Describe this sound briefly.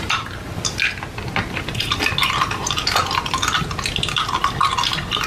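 Close-miked chewing of a flavoured candy cane: a stream of small wet mouth clicks and crunches.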